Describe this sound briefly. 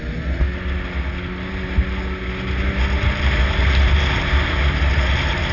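Snowmobile engine running under way, its pitch rising and falling with the throttle, with wind buffeting the microphone.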